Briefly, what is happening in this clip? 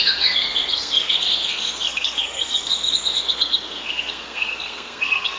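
Several small birds singing and twittering in an almost unbroken chorus of high, quick chirps and rapid trills that overlap one another, over faint outdoor background hiss.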